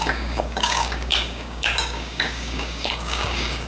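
Chopsticks clicking and tapping against dishes and food containers at the table, with two sharp clicks about half a second apart a little over a second in, and a few softer taps.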